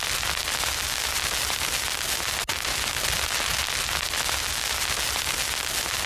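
Old-film crackle and hiss, dense with tiny pops over a low rumble, the sound of a worn film reel running through a countdown leader. It drops out briefly twice and cuts off suddenly near the end.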